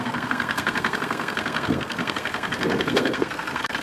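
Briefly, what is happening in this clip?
Kubota ZT155 power tiller's single-cylinder diesel engine running with a fast, even knocking beat as it drags a loaded trailer through deep mud.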